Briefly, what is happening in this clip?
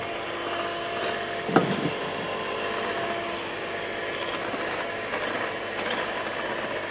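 Electric hand mixer running, whipping egg whites into meringue.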